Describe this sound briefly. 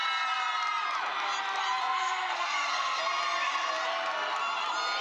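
Large crowd in an arena cheering, with many high voices shouting and screaming at once in a steady, loud din.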